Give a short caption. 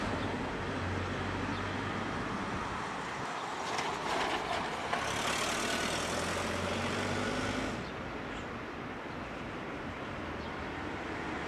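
Tram running along the track.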